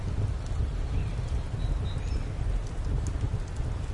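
Steady, gusting wind noise on the microphone beside an outdoor wood fire, with a few faint clicks.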